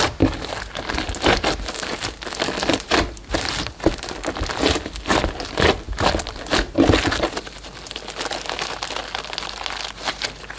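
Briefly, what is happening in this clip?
Glossy slime loaded with foam beads and fruit-slice charms being pressed, poked and kneaded by hand: a dense run of small sticky pops, clicks and crackles.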